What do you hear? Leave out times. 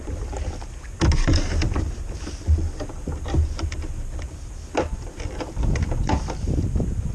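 Kayak paddle strokes dipping and splashing in the water, with scattered sharp knocks and a steady low rumble of wind on the microphone.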